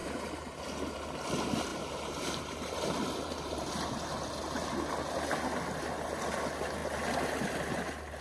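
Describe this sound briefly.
Water sloshing and splashing around the legs of a person wading through a shallow river, getting louder as the wader comes closer.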